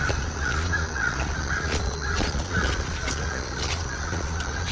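A steady run of short animal calls, about three a second, with a few faint footsteps through woodland undergrowth beneath it.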